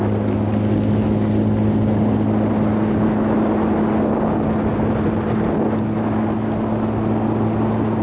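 Outboard motor of an inflatable motorboat running at a steady cruising pace, a constant drone that does not change in pitch.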